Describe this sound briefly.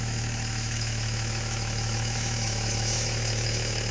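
A pickup truck's engine running steadily at low revs close by while the truck moves slowly.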